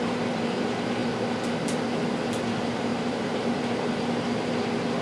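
Steady mechanical hum with a constant low tone, like an air conditioner or fan running, plus a few faint, very short high ticks about one to two seconds in.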